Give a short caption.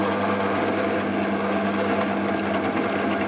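Pillar drill running with a Famag Bormax Forstner bit boring into a sloped face of flamed maple.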